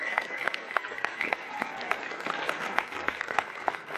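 Audience applauding, a dense patter of many hands clapping, with a thin steady high tone held over it for the first second and a half; the clapping starts to thin out near the end.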